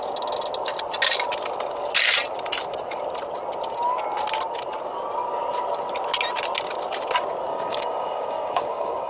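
Scattered metal clicks and knocks from handling the parts of an air-cooled VW engine being torn down. The loudest is a short clatter about two seconds in.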